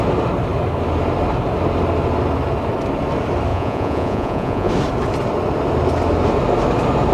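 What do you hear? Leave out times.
Semi truck's diesel engine running, heard from inside the cab as a steady hum that swells and eases a little, with a few light clicks and rattles now and then.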